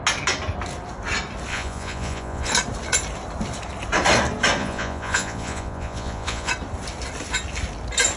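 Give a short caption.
Irregular metallic clanks and knocks of scaffold tubes, frames and fittings being lifted and hooked into place.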